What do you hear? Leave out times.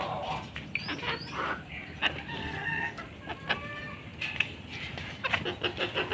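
Domestic hens clucking and calling while they forage.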